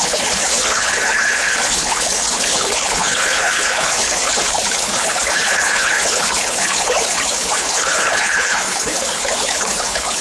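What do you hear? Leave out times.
Outdoor riverside ambience: a steady hiss like running water.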